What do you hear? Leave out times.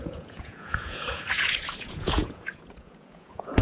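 Shallow seawater sloshing and lapping over a gravel beach, with a few sharp clicks.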